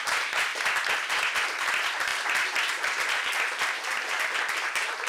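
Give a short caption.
A crowd breaking into applause: many hands clapping at once, starting suddenly and keeping up a steady, dense patter.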